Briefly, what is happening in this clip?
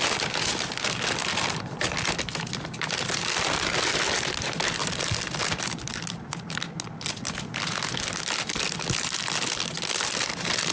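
Plastic packaging crinkling and rustling: a plastic mailer bag is cut open and clear zip-lock bags of dry hamster food are handled.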